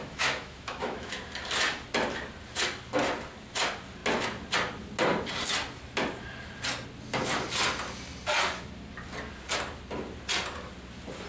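Plastic spreader scraping body filler across a steel truck hood in short, repeated swipes, about one or two a second at an uneven pace, each a brief rasp.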